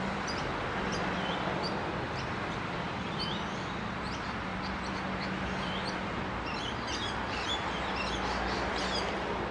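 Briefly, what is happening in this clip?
Birds chirping over and over, over the steady low hum and rumble of an Adelaide Metro 3000 series diesel railcar pulling away from the platform.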